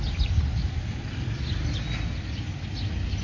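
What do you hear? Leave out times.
Birds chirping, many short high calls scattered throughout, over a steady low rumble.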